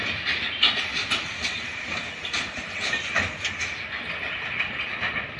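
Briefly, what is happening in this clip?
Wheels of a freight train's last wagons and brake van clattering over the rail joints as they pass and roll away, the clicks thinning out and growing fainter.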